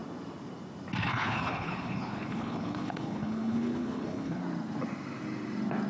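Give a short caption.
Aerial fireworks shells bursting.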